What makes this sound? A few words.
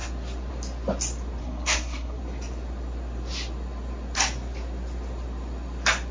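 crutches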